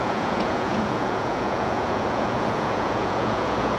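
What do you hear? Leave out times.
Continuous road traffic noise from a busy multi-lane highway, cars and trucks passing steadily.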